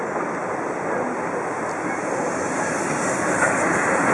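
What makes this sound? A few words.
steam locomotive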